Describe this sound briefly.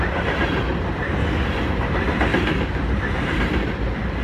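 Freight train of covered grain hopper cars rolling past close by: steady rumble of the wheels with a regular clickety-clack as the car trucks cross rail joints.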